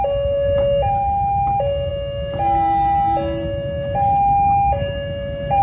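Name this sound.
crossing alarm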